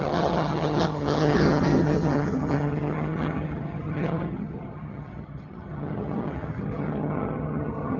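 F-22 Raptor's twin Pratt & Whitney F119 turbofan engines making loud jet noise as the fighter flies its display, the sound sweeping and phasing as the jet moves across the sky. It fades about five seconds in, then swells again.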